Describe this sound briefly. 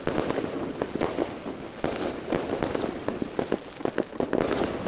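Pyromould 'Catwalk' 48-shot firework cake firing.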